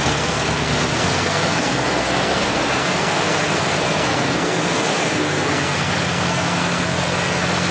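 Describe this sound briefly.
Ford 8N-style tractor's four-cylinder gasoline engine running steadily on a freshly rebuilt and tuned Marvel Schebler carburetor, with its speed shifting slightly a few times. It runs smoothly, judged to sound good.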